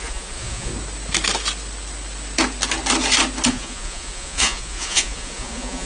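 Clicks and scrapes of a floppy disk being pushed into an old desktop PC's drive, then a sharp, loud click of the rocker power switch being pressed. A low hum starts near the end as the computer powers up.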